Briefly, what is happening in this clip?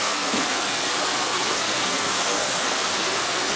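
A waterfall and a shallow stream running over rocks: a steady, even rush of water.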